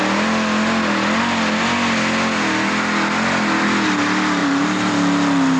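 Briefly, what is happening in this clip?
Multi-engine modified pulling tractor running flat out under load as it drags the weight sled.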